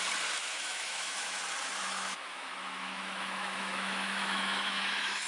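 Small electric model train motors whirring with a steady hum as the trains roll along the track; the sound changes abruptly about two seconds in, and near the end a train rushes close past.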